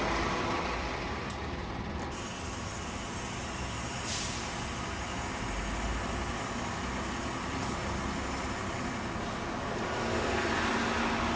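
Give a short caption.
Diesel buses running and passing in street traffic, with a steady engine and road noise.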